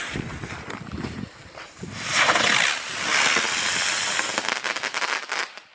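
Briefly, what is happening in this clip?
Weco Vampir firework bird, a winged ground spinner, hissing as it whirls and sprays sparks.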